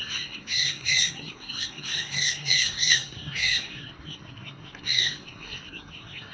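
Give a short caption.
A flock of young chicken chicks peeping and cheeping while they eat from a feed dish. Many short high chirps overlap.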